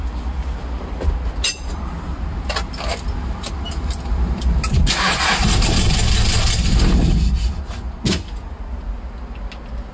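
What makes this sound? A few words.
diesel engine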